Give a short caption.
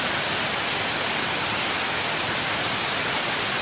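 Steady, even hiss of analogue television static (the 'snow' noise of an untuned TV).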